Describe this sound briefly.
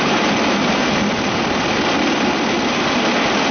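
Homemade rail draisine rolling along the track, its steel wheels running on the rails with a steady, loud noise.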